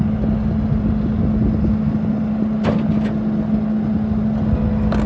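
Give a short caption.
Kubota SVL75-2 compact track loader's diesel engine running with a steady low rumble and hum, with wind on the microphone.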